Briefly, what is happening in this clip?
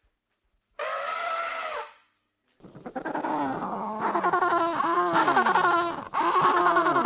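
Animal calls edited back to back.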